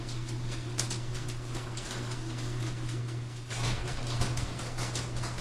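Electric garage door opener running as it lowers the door: a steady motor hum with a fast rattle of clicks from the moving door, louder about three and a half seconds in.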